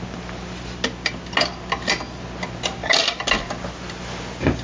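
RCA RP190 automatic 45 rpm record changer cycling: a run of irregular mechanical clicks and clunks as the tonearm swings in over the record, the loudest about three seconds in, over a faint low hum.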